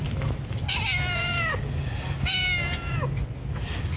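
Ginger domestic cat meowing twice, two long meows about a second and a half apart that each drop in pitch at the end, a hungry cat begging for food.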